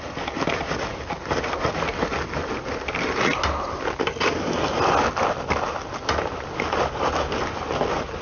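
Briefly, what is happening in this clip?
A knife scraping and cutting at a papery wasp nest where it is stuck to wooden ceiling boards, with continual crackling and rustling of the nest's paper as it is worked loose. The strokes come in uneven runs; the nest is firmly attached and comes away only slowly.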